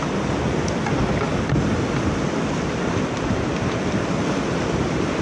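Fast whitewater river rushing steadily around a kayak, with a few sharp knocks, the loudest about two seconds in.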